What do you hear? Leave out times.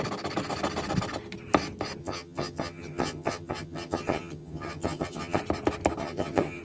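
A plastic scratcher tool scraping the latex coating off a paper lottery scratch-off ticket in quick, repeated short strokes.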